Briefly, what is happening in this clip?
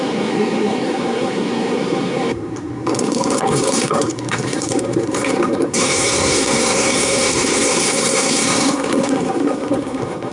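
A steady hum.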